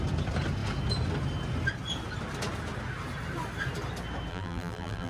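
Miniature railway train running along its track with a steady low rumble, with birds chirping over it in short, scattered calls.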